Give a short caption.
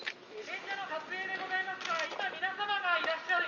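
A person talking in stretches, with pauses between, and a few sharp clicks in the quieter middle stretch.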